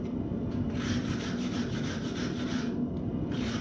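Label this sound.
wire brush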